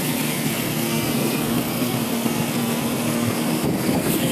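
Steady engine hum and road noise of a car driving, heard from inside the car, with a few faint clicks near the end.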